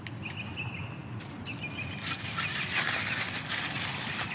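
Paper wrapping crinkling and rustling as a small clear plastic vent is unwrapped by hand, with dense, irregular crackling from about one and a half seconds in.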